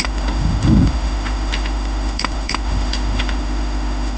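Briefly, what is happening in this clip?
Sparse, sharp clicks of a computer keyboard being typed on.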